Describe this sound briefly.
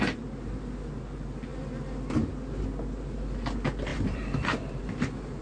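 Honeybees buzzing steadily around open hives, with scattered sharp wooden clacks and knocks of hive boxes and frames being handled.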